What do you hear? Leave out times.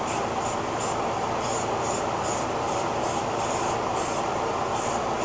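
Aerosol spray-paint can hissing in short, quick bursts, over and over, as white paint is sprayed onto a sheet-metal tractor hood, over steady background noise.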